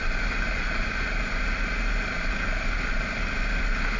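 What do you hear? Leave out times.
BMW F650GS motorcycle engine running steadily at cruising speed on a gravel road, with wind rumbling on the handlebar-mounted camera's microphone.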